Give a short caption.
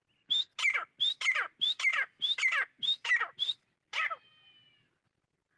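Grey francolin calling in series of sharp, high notes.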